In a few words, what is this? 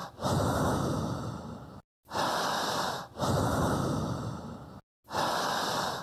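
breathing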